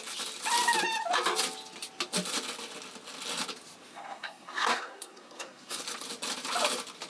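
Plastic bread bag rustling and crinkling as it is handled and opened on a kitchen counter, with scattered small clicks and one sharp knock about four and a half seconds in.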